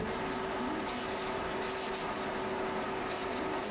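Felt-tip marker writing on a paper poster: a few faint, short scratchy strokes.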